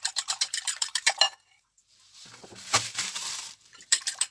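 Fork beating raw eggs in a glass bowl: rapid clinking strokes against the glass. The beating stops about one and a half seconds in, a short rushing noise follows, and the fast clinking starts again near the end.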